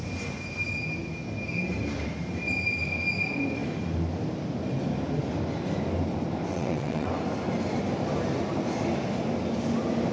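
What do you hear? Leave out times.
Bakerloo Line 1972 Stock tube train running out into the tunnel: a loud, continuous rumble of wheels and motors with several high-pitched wheel squeals along the way.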